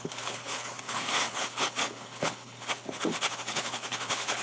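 Rustling and light clicks of newspaper and a clear plastic tub being handled, with a sharper tap about two and a half seconds in.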